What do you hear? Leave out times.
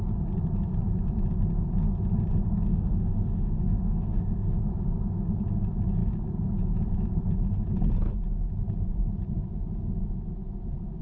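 Car driving at motorway speed: a steady low rumble of tyres and engine.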